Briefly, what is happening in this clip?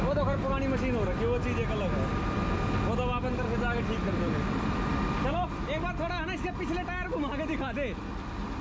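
Large diesel engine of a Wirtgen WR 2400 road recycler, a 430 hp twin-turbo Mercedes-Benz, idling steadily: a loud low rumble with a constant high whine over it.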